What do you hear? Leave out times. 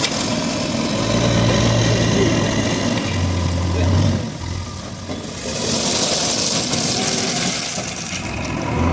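JCB 3DX Super backhoe loader's diesel engine running hard, its low note swelling in several spells as the front bucket works.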